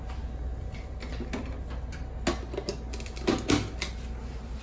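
Scattered light clicks and knocks of laundry products and the washing machine being handled, with two sharper knocks close together about three and a half seconds in, over a steady low hum.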